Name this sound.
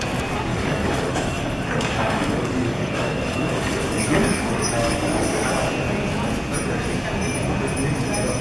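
sleigh bells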